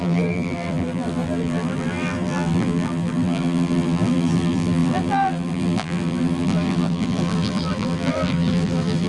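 Portable fire pump engine running steadily at a low, even pitch, with voices over it. A brief click about five and a half seconds in.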